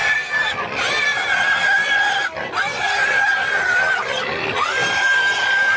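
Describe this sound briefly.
Warthog squealing in distress while held in a crocodile's jaws.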